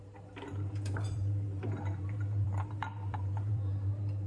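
Glassware clinking: ice cubes knocking in a glass tumbler and a spoon tapping against glass, many short sharp clinks, over a steady low hum.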